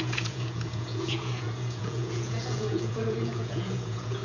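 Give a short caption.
Paper rustling and a few soft clicks as a picture-book page is turned and handled, over a steady low hum.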